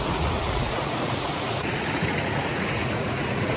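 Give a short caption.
Creek water rushing steadily.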